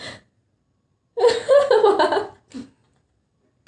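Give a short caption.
Women laughing in short breathy bursts.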